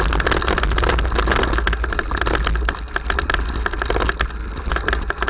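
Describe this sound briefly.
Mountain bike descending a rough dirt trail, heard through an action camera: steady rumble and wind buffeting on the microphone, with constant rattling knocks as the bike jolts over the ground.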